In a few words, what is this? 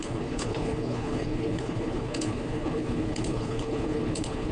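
computer keyboard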